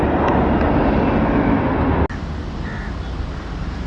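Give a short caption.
A train horn sounds.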